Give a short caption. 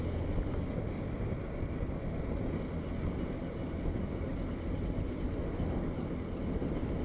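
A vehicle on the move.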